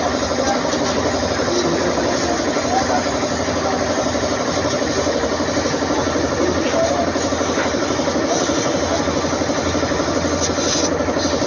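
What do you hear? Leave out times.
Air compressor running steadily with a fast, even pulse, while a gravity-feed spray gun hisses as it sprays paint onto the car's bumper.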